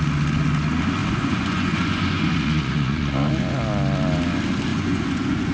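Yanmar YH850 rice combine harvester's diesel engine running steadily as the tracked machine cuts flattened rice, with the whir of its cutting and threshing works over the engine drone. A brief falling tone sounds about halfway through.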